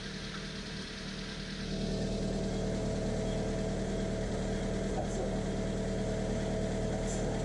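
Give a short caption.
Subaru Sambar kei truck engine running steadily at idle, heard through the open engine hatch, likely while the cooling system is bled of air after a coolant-leak repair.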